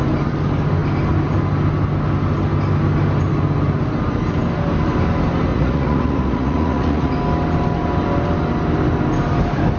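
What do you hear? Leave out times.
Cabin sound of a 2006 Gillig hybrid transit bus under way, with a Cummins ISB 5.9L diesel and Allison EP40 hybrid drive: a steady engine drone and road noise under a whine whose pitch falls and rises again with the bus's speed.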